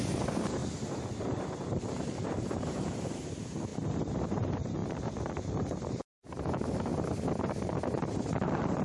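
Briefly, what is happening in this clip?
Wind buffeting the microphone over sea surf breaking on a rocky seawall, with rough swells in level.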